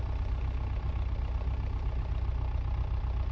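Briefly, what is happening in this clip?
1961 Massey Ferguson 35's 2.5-litre four-cylinder diesel engine running steadily under load as the tractor pulls a two-furrow mounted plough.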